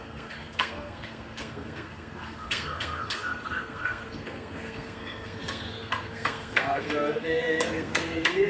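Scattered sharp knocks and clicks, irregular and more frequent in the second half, over a steady low hum.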